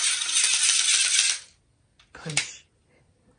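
Battery-powered string retractor of a NECA 1989 Batman grapnel launcher replica reeling its string back in with a rattling, clicking whir that stops about one and a half seconds in. The retraction runs rough, not smooth.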